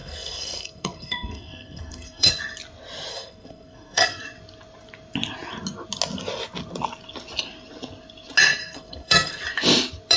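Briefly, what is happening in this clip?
Close-up eating sounds: chewing and mouth noises, with a metal spoon and fork clinking and scraping against a ceramic plate in irregular sharp clicks.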